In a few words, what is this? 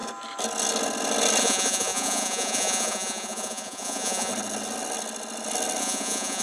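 wood lathe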